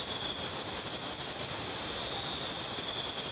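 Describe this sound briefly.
A chorus of night insects: one gives a steady, high, fast-pulsing trill, another adds short chirps that come and go, and a lower buzz swells and fades.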